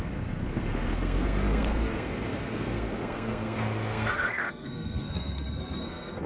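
Steady rushing noise and low hum from an RC model Spitfire, picked up by a camera mounted on the airframe. A thin, high steady whine joins about four and a half seconds in.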